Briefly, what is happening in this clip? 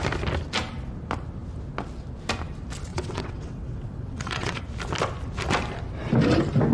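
Sheets of paper rustling and being handled, with scattered light knocks and clicks.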